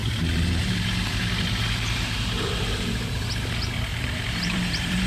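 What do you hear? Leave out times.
Outdoor bush ambience: a steady low rumble.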